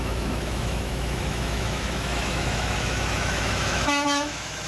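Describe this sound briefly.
Semi truck's diesel engine running as the tractor-trailer rolls slowly past close by, with a steady low rumble. No horn is sounded: the truck has no horns.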